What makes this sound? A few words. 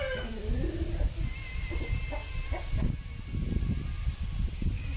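rooster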